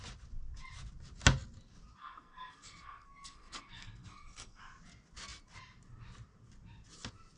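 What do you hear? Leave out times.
Hand work on a hard material: irregular bursts of scraping and rubbing, with a few sharp knocks in between.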